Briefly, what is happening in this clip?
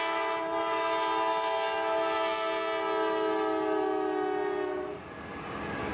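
Norfolk Southern D9-44CW locomotive's Nathan K5LA five-chime horn blowing the grade-crossing signal: two long blasts, a short one.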